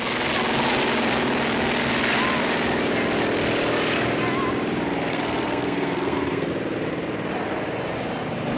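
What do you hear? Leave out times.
The twin Pratt & Whitney R-2000 radial piston engines of a DHC-4 Caribou drone as it flies a low pass and climbs away.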